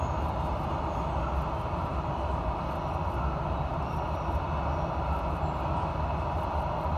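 Container wagons of a passing freight train rolling through at speed: a steady rumble of wheels on rails, muffled through the window glass of a double-deck passenger car.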